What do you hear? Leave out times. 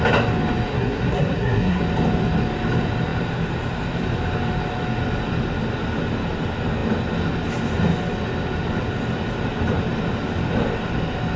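Interior running sound of a Kintetsu 22000 series ACE limited express: a steady rumble of wheels on rail with a few brief knocks.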